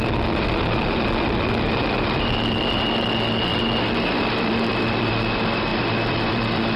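Riding inside a New York City subway car on the E line: a loud, steady rumble of the train running on the rails, with a low motor hum and a thin high whine that jumps up in pitch about two seconds in and drops back a couple of seconds later.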